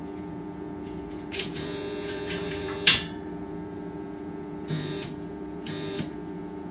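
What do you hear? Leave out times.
Steady hum between welds, broken by short bursts of welding arc crackle.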